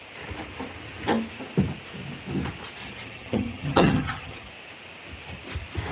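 Scattered soft knocks and rustles, the loudest about four seconds in.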